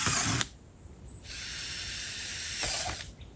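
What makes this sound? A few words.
drill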